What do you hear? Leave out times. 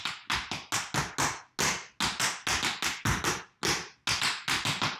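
Tap shoes' metal taps striking a wooden floor in a repeated footwork pattern of taps and hops.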